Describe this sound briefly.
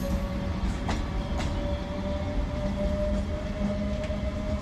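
MEMU passenger train running past over the rails.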